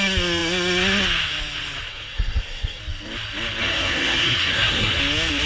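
149cc two-stroke Suzuki RM motocross bike revving hard under throttle, its pitch climbing, then falling as the throttle shuts off about one and a half seconds in, and climbing again in several rising runs. A few knocks come around two and a half seconds in. Over it all is a steady rushing hiss of wind on the helmet-mounted microphone.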